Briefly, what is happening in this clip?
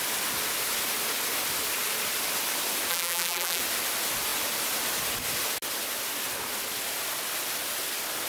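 Waterfall rushing in a steady, even roar of falling water.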